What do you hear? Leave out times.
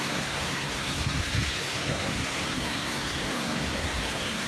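A hailstorm with heavy rain pelting the pavement in gusting wind, a steady dense hiss that does not let up.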